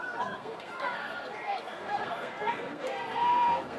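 Many overlapping voices shouting and calling out from players and spectators, with no announcer speaking. About three quarters of the way in, one voice holds a loud, long shout.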